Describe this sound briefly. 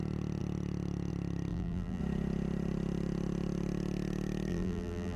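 Honda Monkey 125's single-cylinder four-stroke engine running on the move, its pitch rising, dropping and jumping again and again with gear changes and throttle. Wind rushes over the microphone at times.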